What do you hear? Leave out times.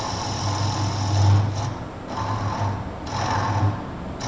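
Wood lathe running while a gouge cuts into the spinning wooden vase, throwing shavings.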